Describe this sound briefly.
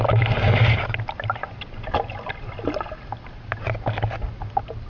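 Water noise heard through a camera held underwater: several swells of muffled rushing and sloshing water, with scattered knocks and clicks.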